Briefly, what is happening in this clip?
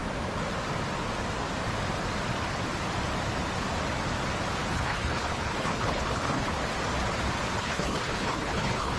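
Steady rushing of flowing water, an even noise with no single impacts.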